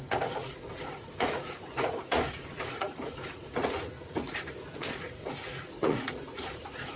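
Silicone spatula stirring and scraping coconut slices and almond slivers in ghee in a nonstick kadai, with uneven taps and scrapes about once or twice a second.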